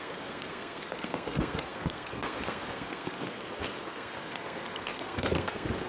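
A cat wrestling, rolling and kicking with a small stuffed toy on a bedspread: scattered soft thumps, clicks and rustles of bedding, with the loudest flurry about five seconds in, over a steady hiss.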